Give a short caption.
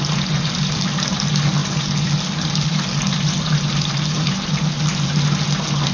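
Battered chicken pieces deep-frying in hot oil in a commercial stainless-steel fryer: a steady bubbling sizzle with fine crackling, over a steady low hum.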